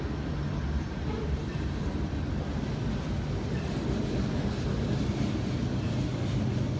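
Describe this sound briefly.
Freight train of boxcars rolling past, with steady wheel and car noise.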